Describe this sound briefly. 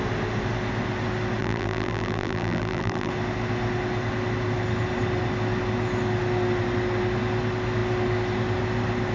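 Truck-mounted knuckle-boom crane running steadily, its engine and hydraulics giving a constant drone with a held tone.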